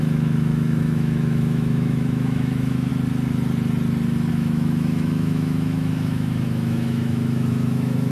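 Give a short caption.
Pressure washer engine running steadily under load, with the hiss of water jetting from a rotary flat surface cleaner onto wet pavers.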